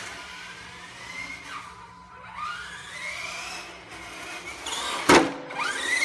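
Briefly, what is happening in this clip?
ECX Torment 1/10-scale electric RC truck driven hard on a concrete floor. Its motor and gears whine up and down with the throttle while the tyres squeal and scrub through donuts.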